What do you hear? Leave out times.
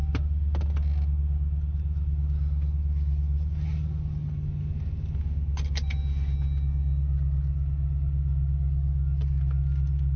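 Jeep Grand Cherokee SRT's 392 Hemi V8 idling, heard from inside the cabin as a steady low rumble.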